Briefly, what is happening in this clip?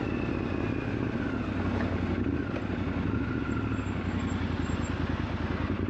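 Triumph Scrambler 1200 XC's 1200 cc parallel-twin engine running under way, its pitch rising several times as the bike accelerates through the gears and dropping between pulls.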